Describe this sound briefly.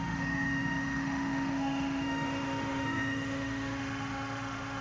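The Freightliner M2 112's Caterpillar diesel engine running steadily.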